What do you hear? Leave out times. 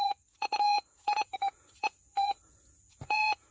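Minelab metal detector beeping over a gold target as its coil is swept across the bank: a dozen or so short beeps at one steady mid pitch, coming in irregular quick runs.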